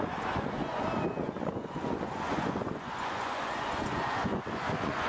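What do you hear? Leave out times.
Road traffic noise from a queue of stopped vehicles, with irregular buffeting rumble on the microphone and faint voices in the background.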